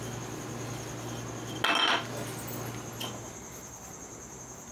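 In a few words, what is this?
workbench handling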